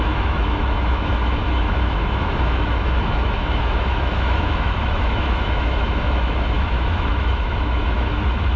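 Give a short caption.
Motorcycle running on the move while being ridden, a steady low rumble throughout.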